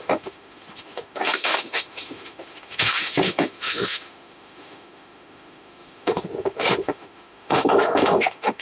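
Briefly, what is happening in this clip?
Trading-card hobby boxes being opened and gold foil card packs handled: a string of short, irregular crinkles, rustles and cardboard scrapes.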